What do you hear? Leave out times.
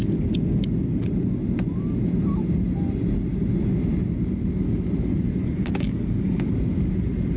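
Steady low cabin roar of a Boeing 737-800 in flight, the noise of its CFM56-7B turbofans and the airflow heard from inside the cabin, with a few faint ticks scattered through it.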